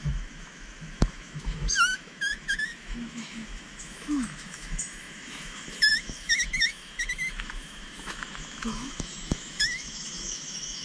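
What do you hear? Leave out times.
Wild birds calling: several runs of three or four short, quick chirping notes, repeated a few times.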